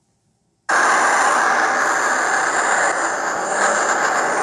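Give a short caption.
Dashcam recordings of car road and engine noise, heard from inside the cabin, with a few sharp knocks.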